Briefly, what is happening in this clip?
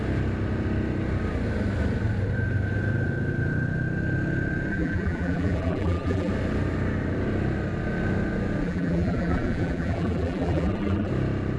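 2019 Yamaha Grizzly 700 ATV's single-cylinder engine running steadily under way, with a higher whine over the engine note that wavers a little in pitch.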